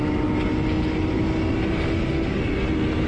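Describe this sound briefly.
Sport motorcycle engines running at a steady cruise over a constant rush of noise.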